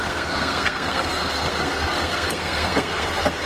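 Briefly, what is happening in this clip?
Freight train cars rolling past close by: a steady rumble of steel wheels on rail, with clicking over the rail joints and a faint high squeal from the wheels.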